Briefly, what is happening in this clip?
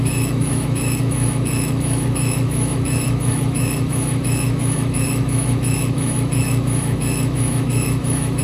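Epilog Fusion M2 40 laser cutter raster-engraving wood: a steady machine hum.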